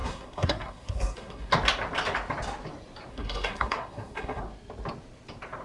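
Foosball table in play: a rapid, irregular run of hard clacks and knocks as the ball strikes the plastic men and the table walls and the rods bang in their bearings.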